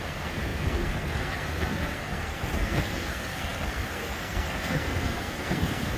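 Ocean surf washing and churning through a narrow basalt rock channel: a steady rushing with a low rumble that swells now and then.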